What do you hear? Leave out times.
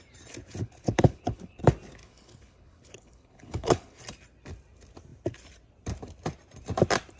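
Irregular clicks and knocks of asphalt shingles and a pry bar being handled at a roof's edge, a dozen or so sharp taps spaced unevenly.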